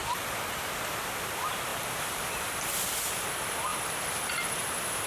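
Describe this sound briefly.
Forest ambience.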